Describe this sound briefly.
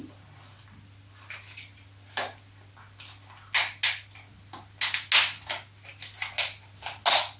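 Irregular sharp clicks and taps of a plastic mascarpone tub and its lid being handled and worked open, over a faint steady low hum.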